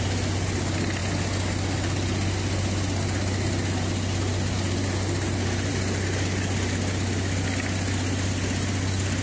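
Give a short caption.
Planalto PFP 600 x 800 forest wood chipper, a 505 hp machine, running steadily: a constant deep engine hum under a dense rushing noise, with a faint high whine that rises and falls slightly.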